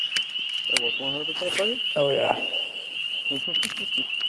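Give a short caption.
A continuous high-pitched chorus of frogs calling.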